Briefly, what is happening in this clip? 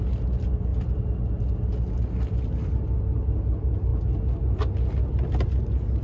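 Steady low rumble of a coach bus on the road, heard inside the cabin, with a few soft clicks and rustles scattered through it.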